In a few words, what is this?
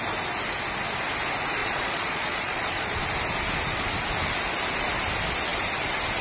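rain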